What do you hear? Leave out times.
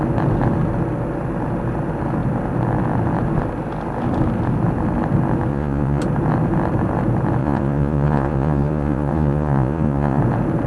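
Steady road and engine noise of a car driving, heard from inside the cabin.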